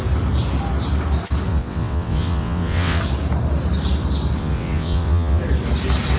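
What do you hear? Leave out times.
Steady high-pitched chorus of night insects, over a low rumble.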